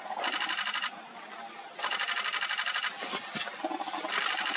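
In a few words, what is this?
camera shutter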